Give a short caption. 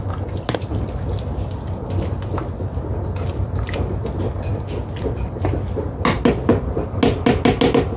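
Laing of taro leaves and coconut milk being stirred in a nonstick pan: soft sloshing of the thick liquid over a steady low hum.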